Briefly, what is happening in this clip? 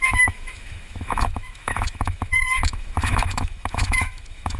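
Mountain bike rattling and knocking over rough rocky ground on a fast descent, with the brakes squealing in short high-pitched bursts several times.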